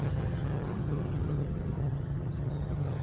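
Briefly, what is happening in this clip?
Motorcycle engine of a tricycle (motorcycle with sidecar) running steadily while riding along a street.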